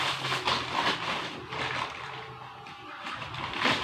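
Irregular rustling and knocking handling noises as items are moved about on a table, over a faint steady low hum.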